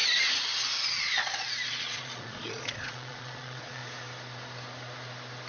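A handheld power cutter running at speed against the exhaust pipe metal. It is let off about one and a half seconds in and spins down with a falling whine, leaving a steady low hum.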